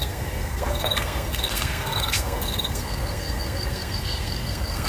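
Insects chirping in short, evenly pulsed high trills, one trill running on steadily from about two and a half seconds in, over a low steady rumble and a few faint rustles.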